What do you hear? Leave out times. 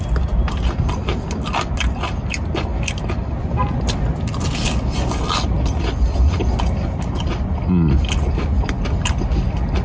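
Close-up chewing of crispy Popeyes fried chicken: a run of small crunches and wet mouth clicks.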